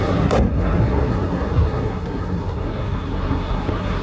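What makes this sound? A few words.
diesel engine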